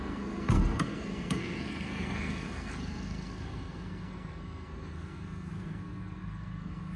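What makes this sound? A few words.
compartment door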